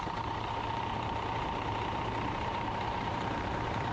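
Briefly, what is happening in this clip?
Diesel engine of an International 7600 dump truck running steadily.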